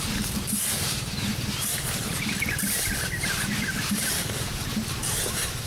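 Machete blade chopping and scraping into dry, sandy soil while digging a planting hole, a gritty stroke about once a second.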